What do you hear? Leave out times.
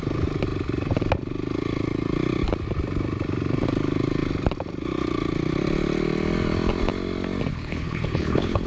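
Off-road motorcycle engine riding a trail, its pitch rising and falling again and again with the throttle and gear changes, with occasional knocks and rattles from the bike over rough ground.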